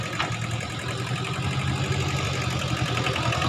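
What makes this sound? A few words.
tractor engine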